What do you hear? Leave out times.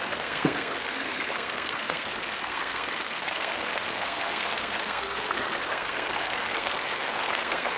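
Chicken deep-frying in hot oil in a cast-iron cauldron: a dense, steady sizzle and crackle.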